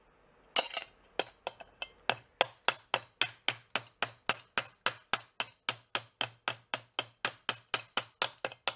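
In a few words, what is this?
hammer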